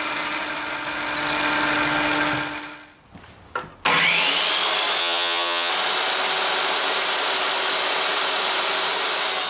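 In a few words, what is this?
woodworking tools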